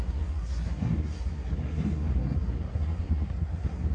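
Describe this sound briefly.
Interior of a MARTA electric rapid-transit railcar running along the track: a steady, loud low rumble of the wheels and running gear.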